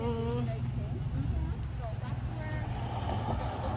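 Steady low rumble of road traffic, with a person's voice briefly at the start.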